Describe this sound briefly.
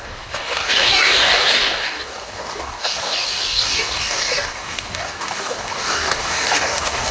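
Water splashing and trickling in irregular surges, with a low wind rumble on the microphone.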